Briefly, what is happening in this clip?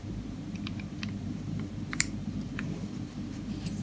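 Sharp metallic clicks of a handmade 9 mm Star Super B-style pistol being handled: a single click.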